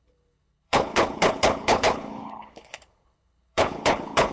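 Open-division competition pistol with a red-dot sight firing rapid strings: six shots about a quarter second apart starting about a second in, then a pause of about a second, and another fast string beginning near the end.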